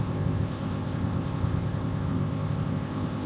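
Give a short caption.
Single-engine light aircraft's piston engine and propeller running steadily during takeoff and the climb-out, heard from inside the cockpit: an even drone.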